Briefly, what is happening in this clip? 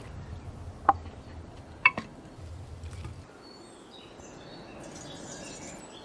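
Campfire cooking sounds.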